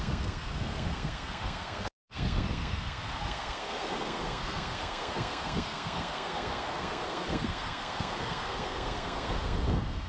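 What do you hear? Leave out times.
Shallow surf washing over flat sand, with wind buffeting the microphone in a heavy low rumble.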